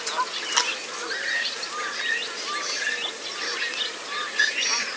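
Early-morning chorus of mixed wetland birds: many short chirps and calls overlapping from several directions, over faint steady road noise in the background.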